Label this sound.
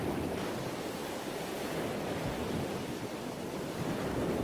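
ocean waves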